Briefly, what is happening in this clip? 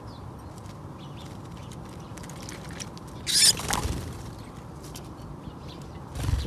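Small garden birds, great tits and blue tits, fluttering and splashing at a shallow bird bath.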